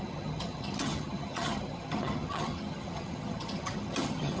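Sharp plastic snaps and clicks as long-handled cutters bite through the plastic active grille shutter behind a BMW G30's kidney grille: about five distinct cracks, the loudest about a second in and just before the end.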